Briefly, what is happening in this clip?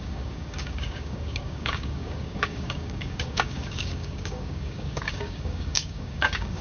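Dry twigs and sticks snapping and clattering as they are broken and laid as kindling: scattered sharp cracks.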